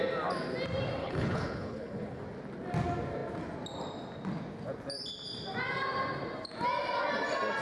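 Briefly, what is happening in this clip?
A basketball bouncing repeatedly on a hardwood gym floor, echoing in a large gymnasium, with voices calling out across the court.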